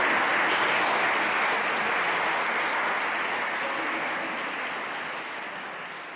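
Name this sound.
applause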